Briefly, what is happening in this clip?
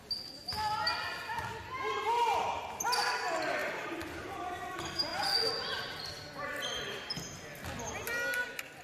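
A basketball being dribbled on a hardwood gym floor.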